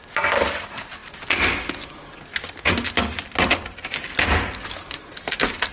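A chef's knife chopping through set chocolate bark on parchment in a metal baking tray: a series of sharp cracks and knocks, about one a second, as the hard chocolate snaps into pieces.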